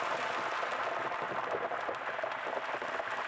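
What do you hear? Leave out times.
Hot cooking oil, at about 400 °F in an electric deep fryer, sizzling and crackling steadily as the last of an ice cube melts in it and its water boils off as steam.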